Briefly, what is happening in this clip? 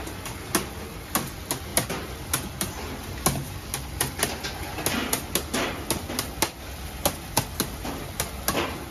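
Bakery work noise: irregular sharp knocks and clatter as dough is cut, shaped and set down on a stainless-steel bench and metal trays, over a steady low hum.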